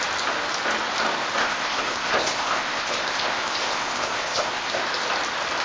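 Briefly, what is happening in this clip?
Steady rain falling: an even hiss with many sharp drop ticks scattered through it.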